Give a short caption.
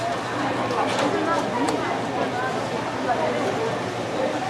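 Indistinct voices talking in the background throughout, with a few short, sharp clicks of a knife tapping on a plastic cutting board while a flatfish fillet is skinned.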